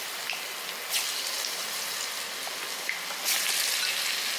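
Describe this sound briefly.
Hot oil sizzling in a cast-iron kadai as moong dal fritter balls deep-fry.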